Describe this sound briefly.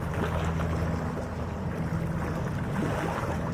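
Wind rushing over the microphone with harbour water washing in the background: a steady noise that swells and eases in irregular gusts, with a low rumble underneath.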